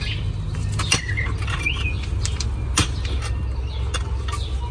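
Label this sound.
pickaxe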